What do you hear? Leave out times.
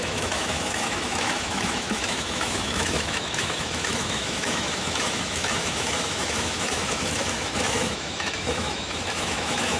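Small hand-cranked cassava slicer being turned, its blade steadily clattering as it chops fresh cassava roots into chips.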